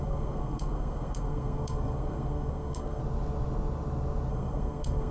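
Computer mouse clicking: about six sharp, separate clicks at uneven intervals, over a steady low electrical hum.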